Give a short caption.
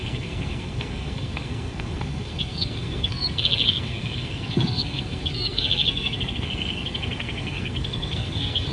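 Birds chirping and trilling in a continuous chorus.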